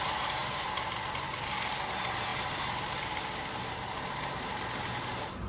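Precision saw running steadily as it cuts millimetre-thin slices from a frozen, polyurethane-embedded body. The noise cuts off suddenly near the end.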